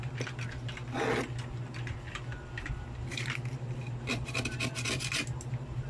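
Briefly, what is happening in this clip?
A small hand tool scraping and rubbing along the corroded metal midframe of a water-damaged Vivo Y91 phone, scrubbing off corrosion in quick, continuous strokes. A steady low hum runs underneath.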